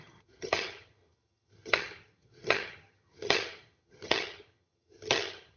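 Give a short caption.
Kitchen knife slicing a raw carrot into rounds on a cutting board.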